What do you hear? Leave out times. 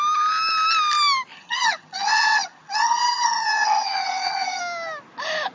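High-pitched wailing cries.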